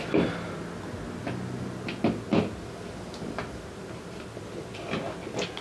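A few light clicks and taps of Knipex precision snap ring pliers and a small snap ring against the tabletop as the ring is picked up in the plier tips, the sharpest about half a second in and again about two and a half seconds in, over a faint steady hum.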